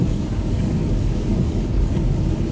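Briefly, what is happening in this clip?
Steady low rumble of a car being driven on a rain-soaked road, heard inside the cabin: road, tyre and engine noise with rain on the car, picked up by a phone on the dashboard.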